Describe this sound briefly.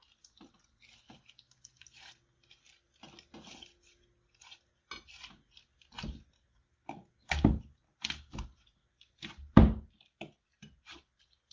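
Thick white slime being kneaded, squeezed and stretched by hand, making a constant run of sticky crackles and little pops.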